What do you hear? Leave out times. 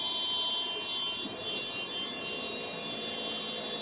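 Lisbon Tram 28 streetcar running along its rails, heard from inside the car: a steady high whine of several fixed tones.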